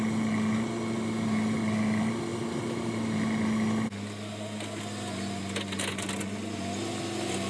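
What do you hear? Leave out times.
Diesel engine of a JCB backhoe loader running steadily while it digs and loads earth.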